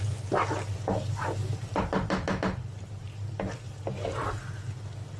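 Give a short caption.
Wooden spatula stirring and scraping minced chicken and tomato paste around a non-stick frying pan while the mince sizzles.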